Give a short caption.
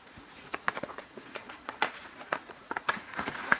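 Folded paper gift bag being opened out by hand.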